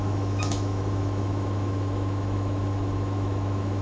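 A computer mouse clicking twice in quick succession, a little over half a second in, over a steady low electrical hum.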